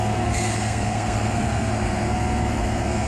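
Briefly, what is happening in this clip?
An engine running steadily with a constant hum.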